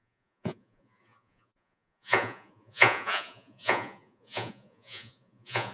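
Knife slicing leeks into half moons on a cutting board: a single chop about half a second in, then a steady run of chops, nearly two a second.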